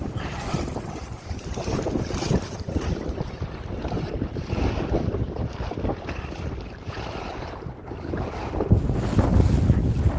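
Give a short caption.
Choppy waves slapping and splashing against a plastic pedal kayak's hull and washing over the deck, with wind buffeting the microphone.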